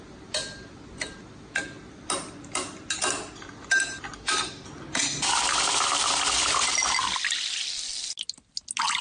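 Ice cubes dropping one at a time into a tall glass, about ten sharp clinks. Then Sprite is poured over the ice with a steady splashing hiss, and after a short pause a second carbonated drink, a blue RIO, is poured in.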